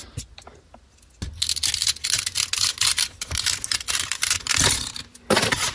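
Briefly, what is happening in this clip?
3D-printed plastic parts being handled and fitted together by hand: a series of sharp plastic clicks, taps and short scrapes in separate bursts with brief gaps between them.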